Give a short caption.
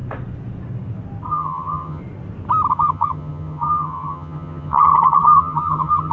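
Zebra dove (perkutut) singing.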